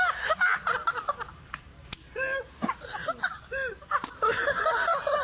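A group of young people laughing hard and shrieking in short bursts, with a couple of sharp smacks in the middle.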